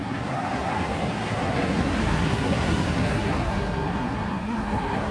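Steady traffic noise: a low rumble of passing vehicles that swells a little midway.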